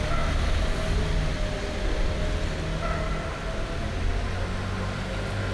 Pl. Ioniou Voulis, Napoleontos Zampeli, Corfu, Greece - Ioniou Voulis Square - Πλατεία Ιονίου Βουλής
Motorbikes and cars passing by. Then a slow moving bicycle. The square is surrounded by 3 streets, Napoleontos Zampeli, Ilia Politi and Moustoxidi street.